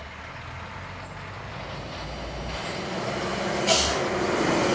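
Loaded Hino truck's diesel engine working hard up a steep hill, growing steadily louder as it approaches. A short, sharp hiss of air comes about four seconds in.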